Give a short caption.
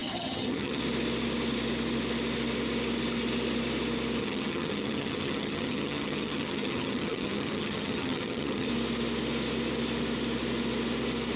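Concrete mixer truck's diesel engine running steadily, with a constant hum, while its drum turns to discharge concrete down the chute.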